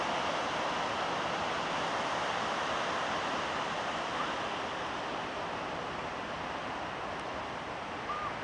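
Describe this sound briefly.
Ocean surf breaking and whitewater washing in, a steady rushing noise that keeps an even level throughout.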